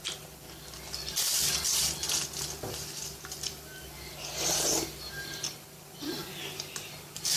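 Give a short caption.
Close-up chewing and crunching of cereal with granola clusters in milk: a run of sharp crunches.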